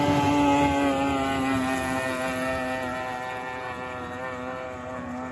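Outboard motor of a racing speedboat running at full throttle: a loud, high engine whine that slowly drops in pitch and fades as the boat runs away across the water.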